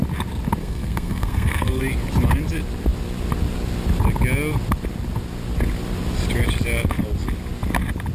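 Rope hauled through a 5:1 block-and-tackle of two double-sheave pulleys, with a loud, uneven rumble of rope and handling noise close to the microphone.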